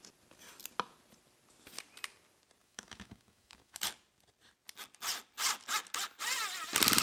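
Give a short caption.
Small clicks of a machine screw being handled and set into a pilot hole in plywood.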